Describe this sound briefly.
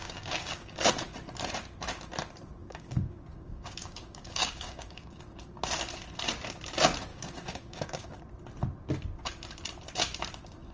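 Cellophane wrappers of Mosaic basketball card cello packs crinkling and tearing as they are opened by hand. Sharp irregular crackles come throughout.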